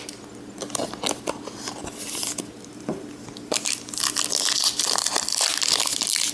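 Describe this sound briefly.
Foil Pokémon booster pack wrapper crinkling in the hands and being torn open.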